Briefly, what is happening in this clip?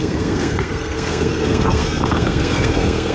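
Snowmobile engine running steadily under way, with a few short knocks as it rides over the ice.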